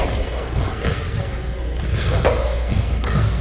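Pickleball paddles striking the hard plastic ball during a rally, a few sharp pops spaced a second or so apart, echoing in a large indoor hall.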